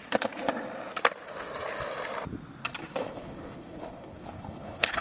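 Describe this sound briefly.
Skateboard wheels rolling over asphalt, broken by many sharp pops and clacks as the board snaps off the tail and lands from tricks.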